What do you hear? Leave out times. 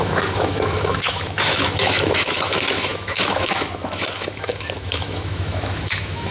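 Close-miked mukbang eating sounds: a person slurping strips of hot pot food from a bowl and chewing with wet mouth clicks and smacks, in irregular bursts.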